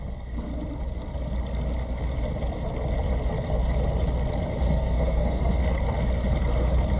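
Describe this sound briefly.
Steady rushing water with a strong low rumble from a saltwater reef aquarium's circulation, heard through a camera submerged in the tank.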